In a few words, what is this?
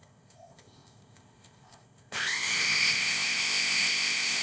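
food chopper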